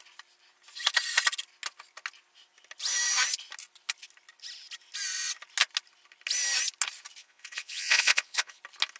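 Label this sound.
cordless drill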